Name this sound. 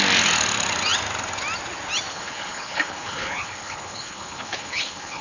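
vehicle engine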